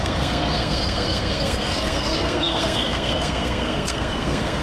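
A vehicle engine idling with a steady low, pulsing hum, most likely the ambulance at the loading doors. A thin, high, wavering squeak runs from about a second in to near the end, and a few light knocks come through.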